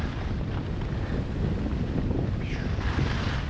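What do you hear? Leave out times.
Wind buffeting the camera microphone during fast downhill skiing, a loud steady rumble.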